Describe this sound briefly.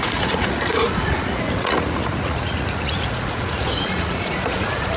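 Palette knife tapping and scraping on a paint palette and canvas.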